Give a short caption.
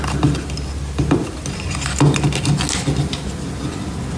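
Light, irregular clicks and rubbing of a wooden string puzzle being handled: the small wooden frame and knob knocking faintly while the looped cord is worked through it.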